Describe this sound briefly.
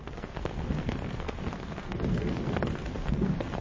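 Steady heavy rain falling, an even hiss of raindrops on leaves, ground and tarp.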